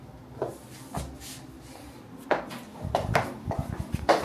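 Handling sounds in a small room: a few light clicks and knocks, then a busier run of knocks, bumps and rubbing in the second half.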